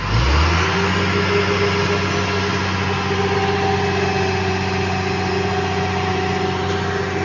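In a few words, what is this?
diesel engine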